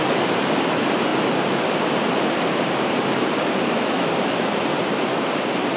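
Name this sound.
river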